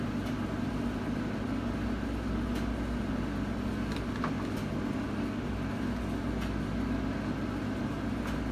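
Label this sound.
spoon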